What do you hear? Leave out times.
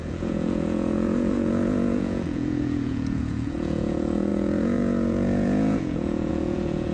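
Dirt bike engine running hard while being ridden.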